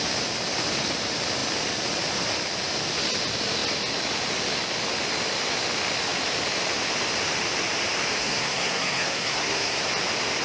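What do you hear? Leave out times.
Dry-coffee huller, belt-driven by a small petrol engine, running steadily while it hulls dried coffee and discharges the green beans. It makes an even, loud hiss-like noise without a change throughout.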